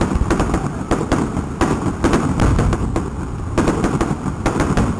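Aerial firework shells bursting in quick succession: a dense run of sharp bangs, several a second, over a continuous low rumble.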